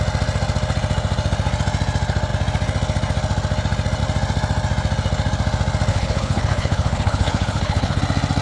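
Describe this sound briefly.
Two-wheel power tiller's single-cylinder diesel engine running steadily under load with a fast, even beat as it pulls its rotary cultivator through the soil.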